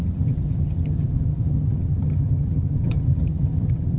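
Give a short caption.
Steady low rumble of a car driving.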